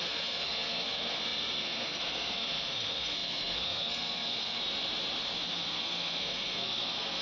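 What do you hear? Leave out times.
Homemade turbocharger-based gas turbine (DIY jet engine) running steadily: a loud jet roar with a high compressor whine that drifts slightly in pitch.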